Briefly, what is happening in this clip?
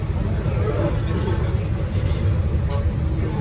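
Cabin noise of an MAN NL323F single-deck city bus moving slowly: a steady low rumble from the engine and running gear, heard from inside near the front.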